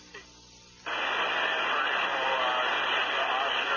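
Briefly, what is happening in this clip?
Radio communications chatter.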